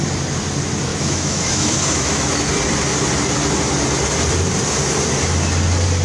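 Engine running under a steady rushing noise, with a low hum that grows stronger about four and a half seconds in.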